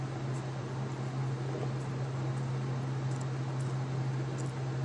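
A steady low hum with a soft rushing noise over it, the kind a running fan or air-conditioning unit makes, with a few faint clicks between about three and five seconds in.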